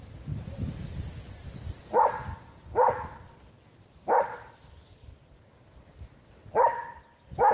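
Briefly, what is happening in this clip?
Puppies barking in short high yaps, often two or three close together, with low growling in between, while they tug-of-war over a brush in play.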